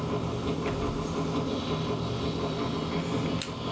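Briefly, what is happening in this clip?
Steady, dense industrial noise drone from a rack of chained effects pedals: many held tones layered over a low hum, changing little throughout.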